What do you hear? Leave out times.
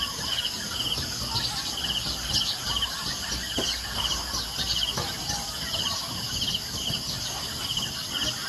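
Outdoor insect chorus.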